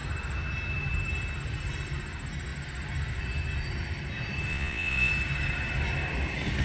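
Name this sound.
train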